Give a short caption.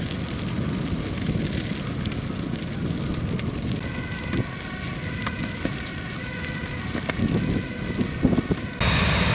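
A burning farm tractor.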